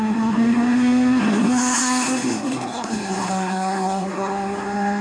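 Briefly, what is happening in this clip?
Honda Civic Si with a B16A2 1.6-litre DOHC VTEC four-cylinder and an aftermarket cat-back exhaust, accelerating hard away down the road.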